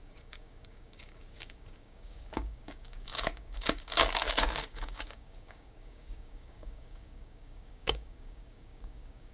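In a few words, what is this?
card pack wrapper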